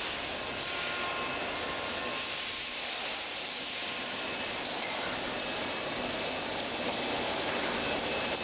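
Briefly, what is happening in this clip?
Automated armature (motor rotor) assembly line machinery running: a steady, loud hiss with brief steady tones that come and go, and scattered clicks and knocks.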